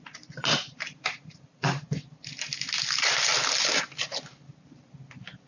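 Plastic wrapper of an Upper Deck hockey card pack crinkling and being torn open: sharp crackles about a half and one and a half seconds in, then a longer tearing stretch of about a second and a half.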